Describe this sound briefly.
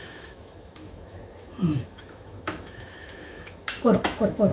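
Cutlery clinking and scraping against plates and dishes in irregular knocks.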